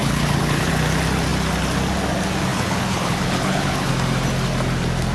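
Car driving: a steady low engine hum with road noise.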